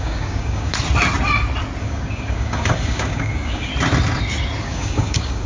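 Wyandotte hen sitting on her nest, giving a few short, soft clucks. A sharp click about half a second in is the loudest sound, over a steady low hum.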